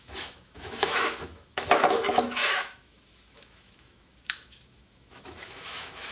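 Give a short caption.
Hands handling a round plastic wake-up lamp on a table.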